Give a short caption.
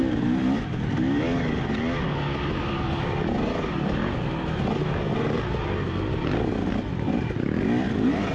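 Dirt bike engine being ridden hard.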